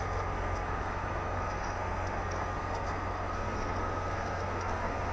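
Steady background noise: an even hiss with a low hum underneath and a faint, thin high whine, unchanging throughout.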